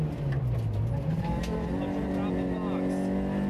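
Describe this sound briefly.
Rally car engine under hard acceleration heard from inside the cabin: it pulls away.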